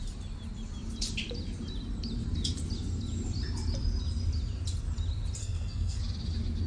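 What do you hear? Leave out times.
Nature ambience of small birds chirping, with short repeated high calls and scattered sharp clicks, over a steady low rumble.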